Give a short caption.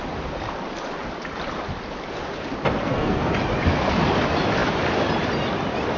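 Seawater sloshing and lapping around a paddled sea kayak, with paddle strokes in the water.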